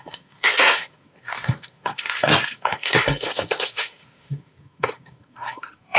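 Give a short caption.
A hockey card box being opened by hand: the cardboard and plastic-coated boxes are slid apart, their lids lifted off, and the trays set down on a glass counter. It comes as irregular rustles, scrapes and taps.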